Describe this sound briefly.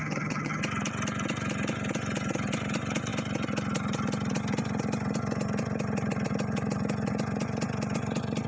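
1993 Yamaha RX 100's two-stroke single-cylinder engine idling steadily through its silencer.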